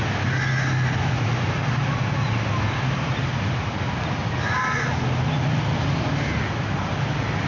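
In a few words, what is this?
bird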